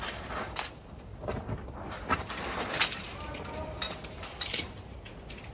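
Climbing hardware clinking: a run of light, irregular metallic clicks and short scrapes, bunched loudest about three seconds in.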